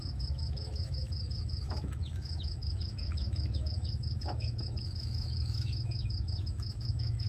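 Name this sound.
insect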